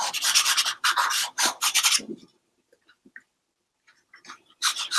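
Pencil scratching on sketchbook paper in quick repeated strokes for about two seconds, a pause, then another run of strokes near the end.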